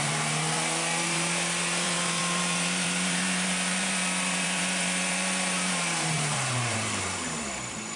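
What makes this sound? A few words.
car engine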